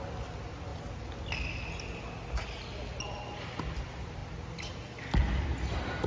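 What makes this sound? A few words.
volleyball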